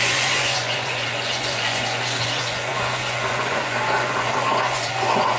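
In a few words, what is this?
water tap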